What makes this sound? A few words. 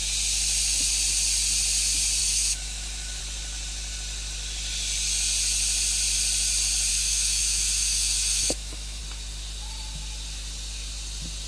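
cicada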